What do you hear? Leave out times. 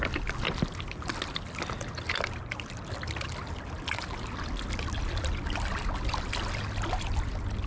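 Small waves of a lake lapping and trickling among shoreline stones, with many small irregular splashes.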